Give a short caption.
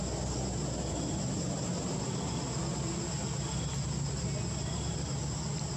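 A steady insect chorus.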